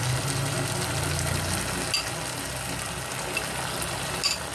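Chicken pieces sizzling in a stainless steel pot as pineapple chunks are tipped in from a bowl. Two sharp knocks stand out, one about two seconds in and one near the end.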